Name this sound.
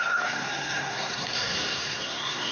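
rooster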